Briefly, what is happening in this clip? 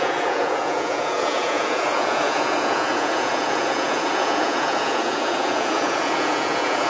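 Handheld gas blowtorch burning with a steady rushing hiss as its flame heats the aluminium fork bottom to free the threads so the chrome stanchion can be unscrewed.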